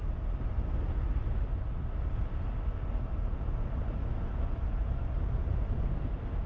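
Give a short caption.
Wind rushing over the microphone on a fast-moving 3000-watt DIY e-bike.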